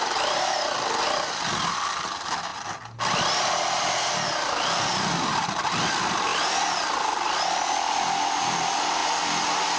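Electric jigsaw cutting a round speaker hole in a thin wooden board. The motor runs loudly, its pitch rising and falling as the blade works through the curve. It stops briefly about three seconds in, then cuts on.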